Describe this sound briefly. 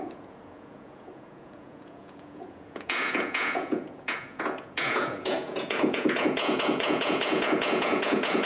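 Hammer lightly tapping the starter motor of a 2006 Ford Expedition with a no-crank fault, the trick for getting a sticking starter to turn over. A few separate taps come first.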